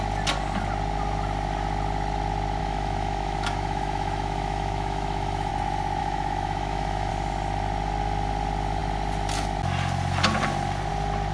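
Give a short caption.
An engine running steadily with a constant high whine over it.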